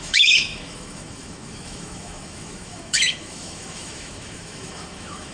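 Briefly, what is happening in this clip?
Pet cockatiels giving three short, shrill calls.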